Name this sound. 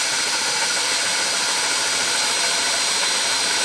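cordless drill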